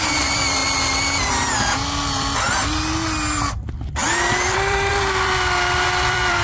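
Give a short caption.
Huina remote-control toy excavator's electric motors whining as its arm and bucket dig into soil.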